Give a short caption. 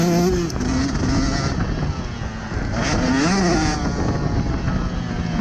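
Single-cylinder two-stroke engine of a KTM 150 SX motocross bike, revving hard and repeatedly. Its pitch climbs on the throttle and falls back between pulls, with the throttle briefly shut off a few times.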